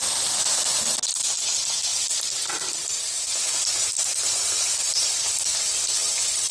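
Breadcrumb-coated mutton cutlets deep-frying in hot oil in a pan: a steady sizzle with scattered crackles and pops, cutting off abruptly near the end.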